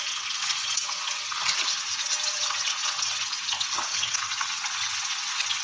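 Raw chicken pieces sizzling in hot oil with whole spices in a kadhai, a steady loud sizzle that began as the first pieces hit the oil, with more pieces added.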